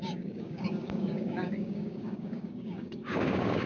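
Truck engine running steadily while the truck sits stuck in mud, under faint voices, with a loud rushing burst of noise near the end.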